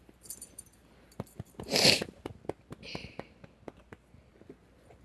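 A dog being play-wrestled by hand: scattered small clicks and rustles, with one loud, short blast of breath from the dog about two seconds in and a softer breath about a second later.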